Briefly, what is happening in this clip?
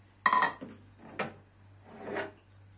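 Metal spoon clinking and scraping against an aluminium pressure cooker pot while sardines in tomato sauce are spooned out.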